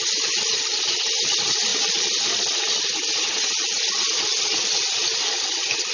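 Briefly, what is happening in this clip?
Giant tiger prawns sizzling in a hot pan of butter, oil and garlic: a loud, steady hiss.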